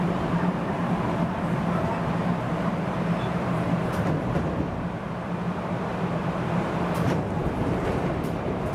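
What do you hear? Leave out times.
Steady low hum inside an MR-63 Montreal Metro subway car, with a few short clicks and knocks.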